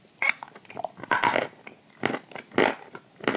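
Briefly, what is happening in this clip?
Close-miked eating of a thick, creamy dessert with a spoon: wet mouth smacks and chewing clicks.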